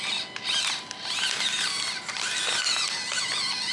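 Axial SCX24 mini crawler's small electric motor and gearbox whining, the pitch rising and falling with the throttle. Its tyres crinkle and crackle over crumpled brown paper.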